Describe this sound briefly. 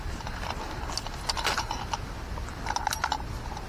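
Footsteps through dry grass: a scatter of light crunches and clicks.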